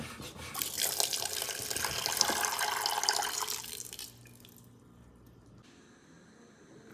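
A few light knocks, then a kitchen tap running water into a pot for rice for about three seconds before it stops.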